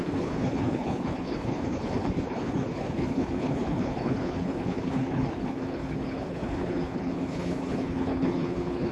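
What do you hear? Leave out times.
Electric metro trains of São Paulo's Line 3 running through the station.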